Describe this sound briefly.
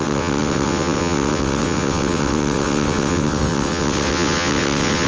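Steady, unbroken rushing of water pouring through river sluice gates.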